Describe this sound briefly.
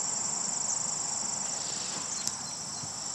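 Insects trilling outdoors: a steady, high-pitched, rapidly pulsing chorus.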